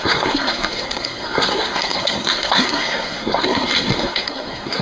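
Boots splashing as people wade through a shallow, rocky creek, over the steady rush of the running water. Several sharper splashes come in the second half.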